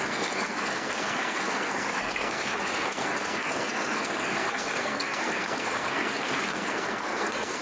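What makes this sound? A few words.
applause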